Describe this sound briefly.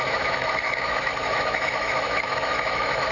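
A 66/80cc Chinese two-stroke bicycle engine kit running steadily while the bicycle rides along, with an even, unbroken drone.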